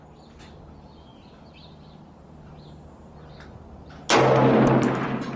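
A single rifle shot from a 6.5 Creedmoor AR-10-pattern rifle (Bear Creek Arsenal upper on an Aero Precision M5 lower) near the end: one sharp crack that rings out and fades over about a second and a half.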